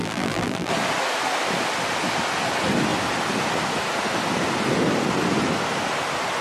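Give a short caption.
Waterfall: a steady, heavy rush of water pouring over rock into a pool, swelling a little a few times.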